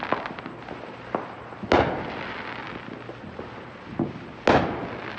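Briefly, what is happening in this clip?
Aerial fireworks bursting overhead.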